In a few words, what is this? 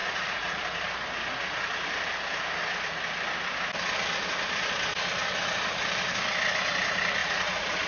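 fire engine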